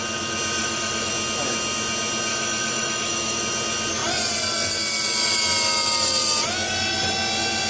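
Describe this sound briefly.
Electric drive motor turning a raised rear wheel through a ZF 5HP24 automatic gearbox in first gear, a steady multi-tone whine.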